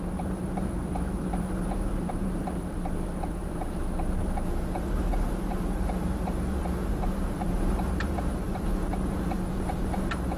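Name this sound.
turn signal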